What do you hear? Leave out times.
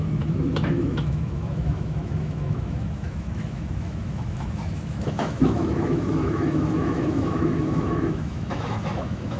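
Commercial gas wok range: the burner running steadily under a wok of noodles frying and sizzling, with a few sharp metal clanks of the wok and utensils.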